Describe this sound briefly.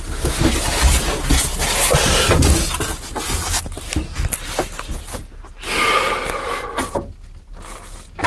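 Irregular knocks, clunks and rustling from someone climbing into a tractor cab and handling the door and controls.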